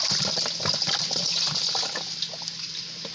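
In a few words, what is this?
eel handling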